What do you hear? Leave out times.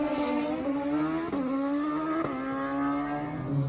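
Suzuki Hayabusa drag bike's engine running at high revs down the strip.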